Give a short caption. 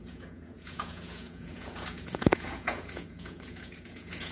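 Key lime Kit Kat wrapper crinkling and tearing as a piece is unwrapped by hand, in scattered crackles.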